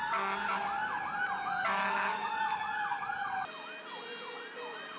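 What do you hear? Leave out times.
Fire truck sirens. First a single siren wail falls slowly in pitch.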